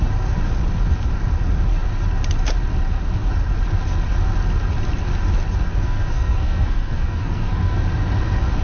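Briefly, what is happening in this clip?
Steady rush of wind and tyre noise from a road bicycle coasting fast downhill.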